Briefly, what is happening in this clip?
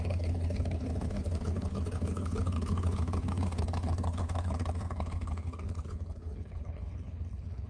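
Pickup truck engines running close by at low speed.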